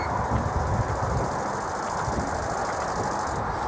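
Steady outdoor background noise with an irregular low rumble, starting abruptly with a short high beep.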